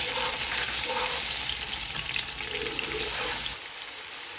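Ginger-garlic paste sizzling loudly in hot oil with fried onions as a spatula stirs it through, falling much quieter near the end.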